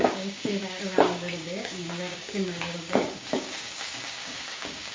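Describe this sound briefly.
Pork belly strips sizzling steadily in an electric skillet while two wooden spatulas stir and turn them.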